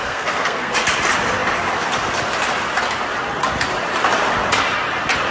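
Ice hockey play: a steady scraping of skate blades on the ice, broken by irregular sharp clacks of sticks and puck.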